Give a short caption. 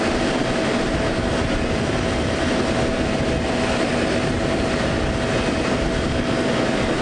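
Cummins ISX diesel engine running steadily, driving the Altec crane's hydraulics as the telescopic boom is raised and extended, with a thin steady hydraulic whine over the engine.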